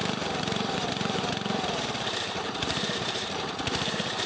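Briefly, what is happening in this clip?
Small gasoline engine of a towable log splitter running steadily at a constant speed.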